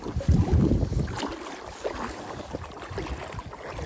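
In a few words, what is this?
wind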